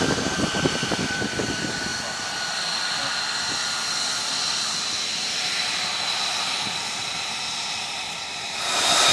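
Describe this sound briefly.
An F-35B Lightning II's F135 jet engine running at taxi idle.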